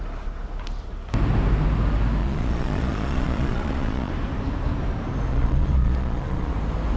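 Outdoor urban ambience that cuts abruptly, about a second in, to louder road-traffic noise: a steady low rumble of nearby vehicles with a hiss of tyres and engines over it.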